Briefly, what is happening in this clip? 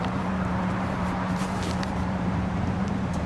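Steady road traffic noise with a constant low engine hum underneath.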